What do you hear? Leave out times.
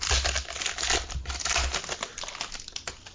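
Trading card pack wrapper being torn open and crinkled by hand.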